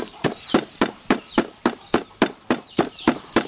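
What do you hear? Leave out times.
Large knife chopping small fish on a plastic cutting board.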